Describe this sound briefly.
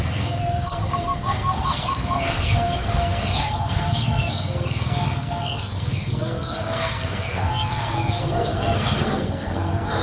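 Chickens clucking and small birds chirping, with occasional faint clicks.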